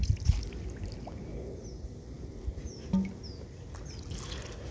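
Water trickling and dripping around a small boat on a river, with a few low knocks near the start. A bird gives short, high, falling chirps several times.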